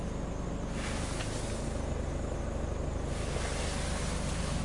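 Scania R410's 13-litre inline-six diesel idling steadily, heard from inside the cab as an even low hum.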